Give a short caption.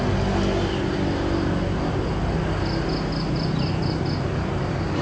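Outdoor ambience: a steady low motor-like hum.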